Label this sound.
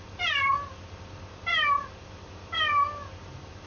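cat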